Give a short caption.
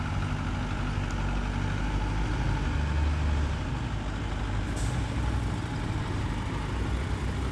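Heavy construction machinery, a bulldozer or dump truck, with its diesel engine running steadily, its low engine note dominant.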